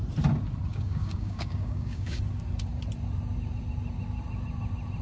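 A motor running with a steady low hum while a flat pickup tyre is filled with air. A few light clicks are heard, and a faint rapid ticking joins about three seconds in.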